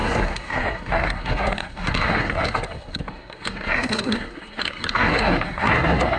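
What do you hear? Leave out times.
Mountain bike tyres rolling over loose gravel and stones on a descent: a dense crunching crackle full of small clicks and knocks.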